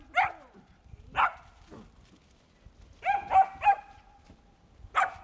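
A black-and-white collie-type dog barking in short, sharp, high-pitched barks while waiting for a ball to be thrown. There are about seven barks, including a quick run of three about three seconds in.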